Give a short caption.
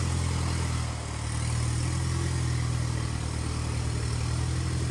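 Off-road 4x4's engine running at low revs, its pitch rising and falling with the throttle.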